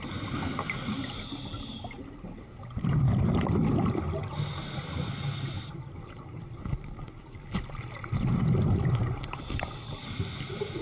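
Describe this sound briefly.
Scuba diver breathing through a regulator underwater.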